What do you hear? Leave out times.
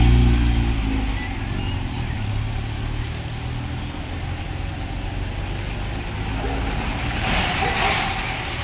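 Street traffic ambience: a steady low rumble.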